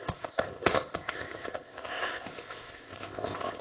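Fingers working at the flap of a cardboard collector box that is hard to open: a run of light clicks and taps, with a brief scratchy rasp of cardboard about two seconds in.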